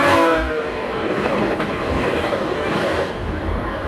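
VIA Rail passenger train led by F40PH-2 locomotive 6402 passing at speed. The end of its horn blast drops in pitch as the locomotive goes by and cuts off within the first second. Then comes the rush and clatter of the passenger cars, easing off near the end.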